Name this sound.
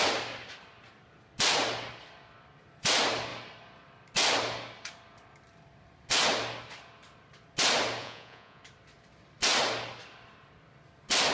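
rifle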